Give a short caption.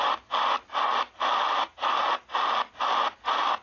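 Shortwave static from a Tecsun PL-330 portable receiver.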